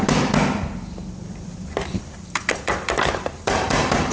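Sharp knocks and taps of a cake container being rapped to release a freshly baked cake: a few knocks at first, then two quick rattling runs of taps in the second half.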